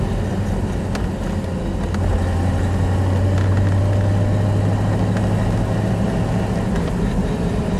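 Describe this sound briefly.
1963 Chevrolet Corvette's 327 V8, fitted with a light cam, running as the car is driven slowly.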